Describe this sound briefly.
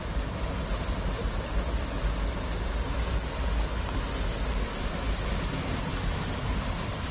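Steady rushing noise with no distinct tones or strokes.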